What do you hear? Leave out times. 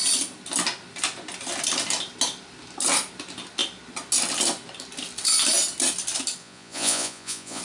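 Kitchen utensils and dishes clinking and clattering: irregular clusters of sharp metal clicks, knocks and rattles as cutlery is handled and knocked together.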